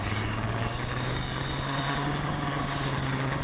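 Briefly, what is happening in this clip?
Dirt bike engine running under steady throttle while the bike is ridden along a trail.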